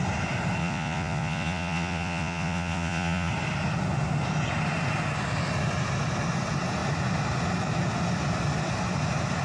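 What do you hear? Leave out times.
Airbus A320 jet airliner's twin engines running steadily on the runway.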